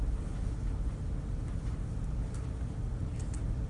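A steady low rumble with a faint steady hum over it, and a few faint sharp clicks in the second half.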